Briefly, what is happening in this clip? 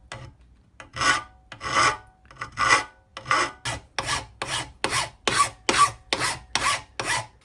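Hand hacksaw cutting a slot in an aluminium extrusion clamped in a vise, fast continuous strokes.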